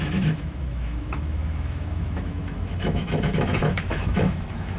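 A plywood board being handled, its wood rubbing and knocking against the surfaces it rests on, with a cluster of scrapes and short knocks about three seconds in.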